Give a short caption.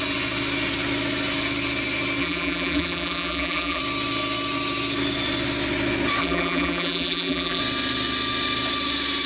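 Bandsaw running steadily, its blade cutting into a section of old log.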